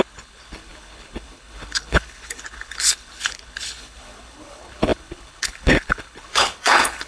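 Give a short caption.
Knife blade scraping and prying at the hard black plastic casing of a small box film capacitor: scattered light scrapes and clicks.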